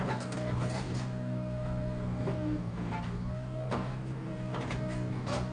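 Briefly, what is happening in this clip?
Diesel engines of Komatsu PC200 hydraulic excavators running steadily under digging load, with repeated sharp knocks and clanks from the buckets working earth and rock.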